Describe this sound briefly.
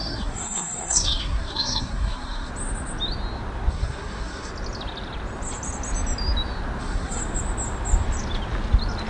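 Small songbirds chirping: many short, high calls, mostly falling in pitch, one after another, over a steady low rumble.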